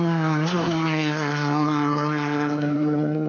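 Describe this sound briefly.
Rally car engines running hard on a gravel stage, several cars in turn.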